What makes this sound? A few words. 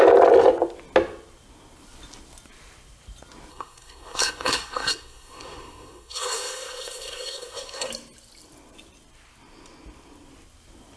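food pouring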